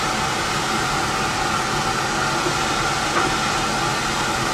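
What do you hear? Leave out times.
A machine motor running steadily, a constant whine over hiss, with a few faint clicks.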